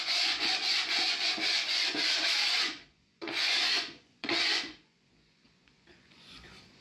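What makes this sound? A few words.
scrubbing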